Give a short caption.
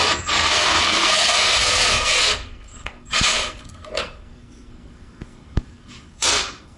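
Clicks and knocks of tools and small parts being handled.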